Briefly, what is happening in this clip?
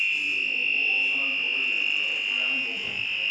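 A steady, unbroken high-pitched tone, with faint voices underneath.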